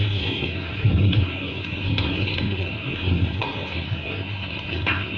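Tempeh slices sizzling as they fry in hot oil in a wok, with a few light clicks of a metal spatula against the pan as they are turned.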